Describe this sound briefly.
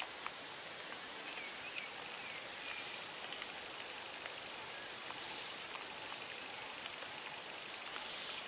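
A steady, high-pitched drone of insects.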